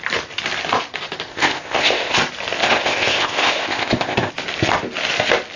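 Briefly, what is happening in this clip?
Thin plastic shrink-wrap crinkling and crackling as it is torn and peeled off a cardboard product box, in a continuous irregular run of sharp crackles.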